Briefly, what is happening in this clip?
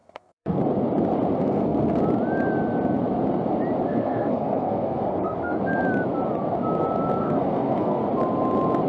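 A few faint clicks and rattles.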